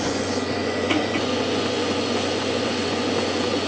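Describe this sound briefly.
Pulsed DC TIG welding arc on an R-Tech TIG261 inverter welder, hissing steadily as a 4 mm stainless steel butt joint is fusion-welded without filler, over a steady low hum.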